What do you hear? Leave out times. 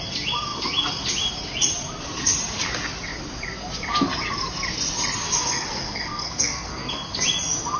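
Several birds chirping and calling, with short repeated notes and quick trills, over a steady outdoor background.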